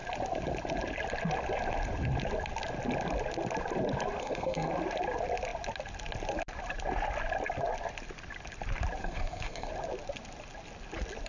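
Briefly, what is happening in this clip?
Water sloshing and gurgling, heard underwater, coming in uneven swells with scattered faint clicks.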